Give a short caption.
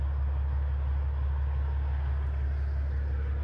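Semi truck driving at highway speed.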